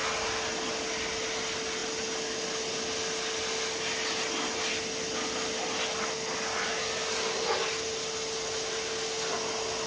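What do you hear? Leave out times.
Titan 1300 W wet/dry vacuum running in blow mode, its motor holding a steady whine under a rush of air, with brief surges as the jet hits different spots. It is blasting leftover water out of the nooks of a freshly washed engine bay.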